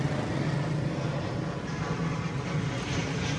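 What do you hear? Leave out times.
Steady engine hum of motor traffic.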